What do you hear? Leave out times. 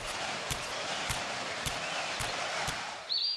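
Jungle ambience.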